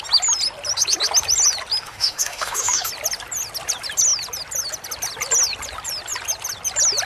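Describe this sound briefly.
Many white-eyes (pleci) chirping and twittering together in fast, overlapping calls, over a steady sound of trickling water. It is a flock or colony 'ngalas' recording used as a lure to set caged pleci singing.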